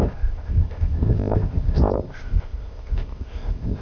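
Wind buffeting a handheld camera's microphone as it is carried by a running marathon runner, with a few irregular thumps and knocks from the jostled camera and his stride.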